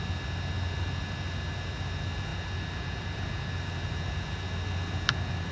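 Steady low electrical hum and hiss with faint high steady tones, the recording's background noise, broken by one short click near the end.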